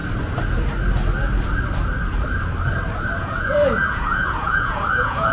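Emergency vehicle siren in a fast yelp, its pitch rising and falling about two to three times a second and growing louder toward the end, over the low rumble of street traffic.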